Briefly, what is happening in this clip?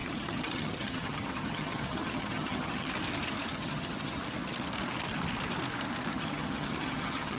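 Lego train's small electric motor whirring steadily as the train runs along plastic Lego track, with the wheels rattling and a few short clicks along the way.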